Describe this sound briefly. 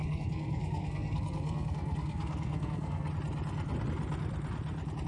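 Engine of a motorized wooden pirogue running steadily under way, heard from on board.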